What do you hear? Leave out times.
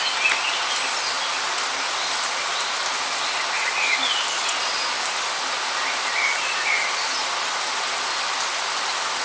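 Steady rain falling, an even hiss of many drops.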